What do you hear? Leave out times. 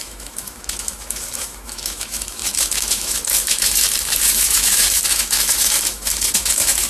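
Foil seasoning sachets of instant mi goreng crinkling as they are handled and snipped open with scissors.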